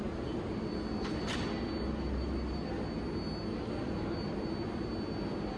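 R188 subway train running alongside the station platform: a steady low rumble with a faint steady high whine over it, and one sharp clack about a second in.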